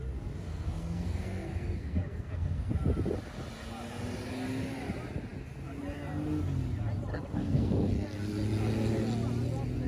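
Car engines revving and accelerating hard away from a start line one after another, each engine's pitch rising as it pulls away, loudest in the second half.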